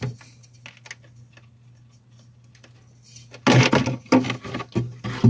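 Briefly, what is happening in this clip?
Rubbing, scraping and knocking of a 7-inch picture tube against a wooden TV cabinet as the tube is twisted free of its melted, sticky gasket and lifted out.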